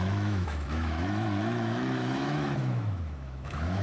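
Tractor engine revving up and down. Its pitch drops about three seconds in and picks up again near the end.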